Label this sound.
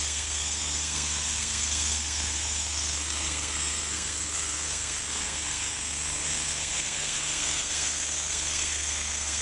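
air hose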